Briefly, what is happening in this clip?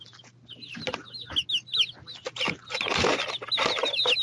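Baby chickens peeping constantly in rapid strings of short, high, falling peeps.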